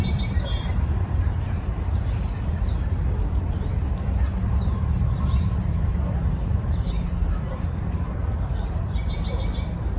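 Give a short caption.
Light rain falling on a pond, over a steady low rumble.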